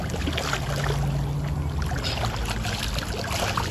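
Swimming-pool water sloshing and splashing close to the microphone, with irregular small splashes and lapping; it cuts in abruptly just after the start.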